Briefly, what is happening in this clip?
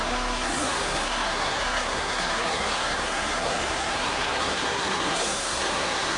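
Steady, dense city traffic and tram running noise heard from aboard a Hong Kong double-decker tram.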